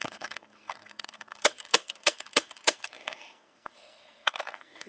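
Airsoft gun firing a rapid string of sharp shots, the loudest five about a third of a second apart, with a few more shots near the end.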